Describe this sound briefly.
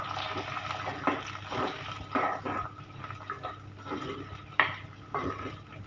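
Sliced shallots sizzling in hot coconut oil in a clay pot, with a wooden-handled spoon stirring and scraping against the pot in irregular clicks.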